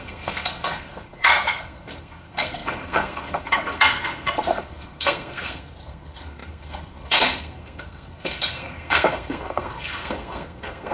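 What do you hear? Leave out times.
Irregular clicks, knocks and rattles from a CRT television being stripped by hand, as wires and cables are tugged off the picture tube and its metal and plastic parts knock together. A few louder knocks stand out among the lighter clatter.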